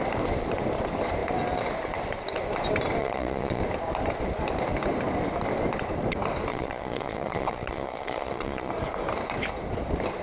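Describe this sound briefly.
Long-track speed skates striding on ice: irregular sharp clicks and scrapes of the blades over a steady rush of air on the microphone of a camera moving at skating speed.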